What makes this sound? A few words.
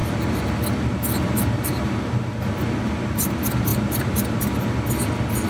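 hand rubbing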